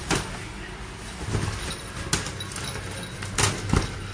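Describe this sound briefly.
Small dogs playing around a nylon pet tunnel: scattered knocks and clicks from paws on the tile floor and the tunnel's fabric being pushed about.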